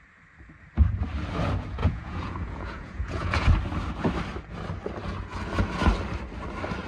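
Microphone handling rumble and knocks as the camera is carried through a yacht's cabin: quiet for about a second, then an uneven low rumbling with a few sharp thumps, the loudest about halfway through.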